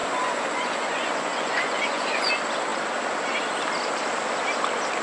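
Heavy rain falling in the distance, a faint, steady hiss as the downpour approaches, with a few bird chirps over it and a few light clicks near the end.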